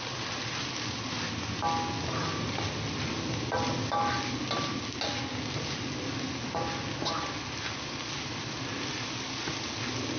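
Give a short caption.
Crumbled tempeh and chili-shallot paste sizzling in hot oil in a wok while a wooden spatula stirs and scrapes, with irregular sharp knocks of the spatula against the pan.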